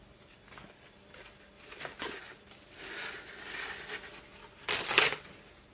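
Rustling and crinkling handling noises, with a short sharp rustle about two seconds in, a longer rustle after it, and the loudest crackling burst about five seconds in.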